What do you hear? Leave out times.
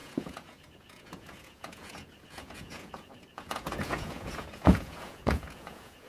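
Rustling and handling noise close to the microphone, with scattered knocks and thumps.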